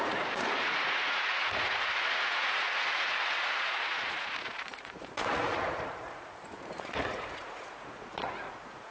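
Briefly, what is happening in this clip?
Aerial firework shells bursting overhead: about ten sharp bangs at uneven intervals.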